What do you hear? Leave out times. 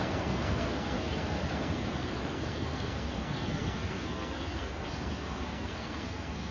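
Wheel-on-rail noise of a passenger train running away over station turnouts, fading slowly.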